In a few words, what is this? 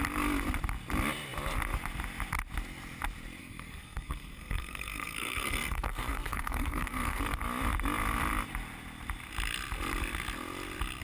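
dirt bike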